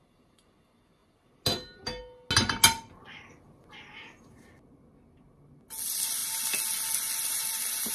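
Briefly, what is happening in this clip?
Sliced garlic sizzling steadily in hot oil in a frying pan, with a few sharp ticks as it is stirred. Before the sizzling starts there is a quick run of clicks and a few knocks, as the garlic is spooned out of its jar into the pan.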